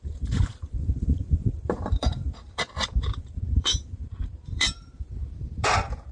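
Dishes being washed by hand in a plastic basin: a series of sharp clinks and knocks, a couple of them ringing briefly, then a short scrape near the end.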